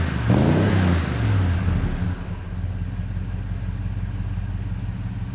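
Small-block Chevy V8 of a 1977 C10 running through new stainless AP Xlerator mufflers with no catalytic converters. It is revved twice in quick succession near the start, then settles by about two seconds in to a steady idle with a slight rumble.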